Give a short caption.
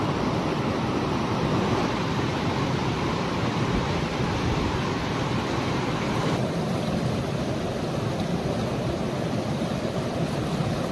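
Muddy rainy-season floodwater rushing and churning in white-water rapids over rocks: a steady, unbroken rush of water. Its tone shifts slightly a few times.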